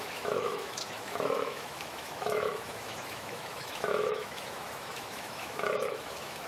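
Fallow buck groaning in the rut: a series of six short, deep, belching croaks, each falling slightly in pitch, about a second apart at first and then more spaced out.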